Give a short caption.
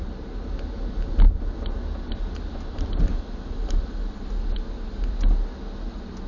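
A car's road noise heard from inside the cabin while driving on a wet road.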